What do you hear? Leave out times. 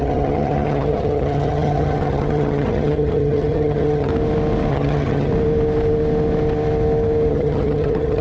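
BMW S1000R inline-four with a full Akrapovic exhaust, running at a steady highway cruise.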